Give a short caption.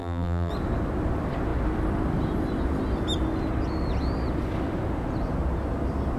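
Outdoor city waterfront ambience: a steady low rumble of wind and distant traffic, with short high bird chirps now and then.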